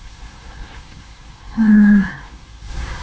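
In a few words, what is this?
voice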